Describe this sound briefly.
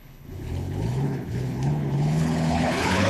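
A 4x4 jeep's engine revved hard in about four long surges, each rising and falling, as it tries to power through deep mud. A whine rises and falls with the revs at the two biggest surges.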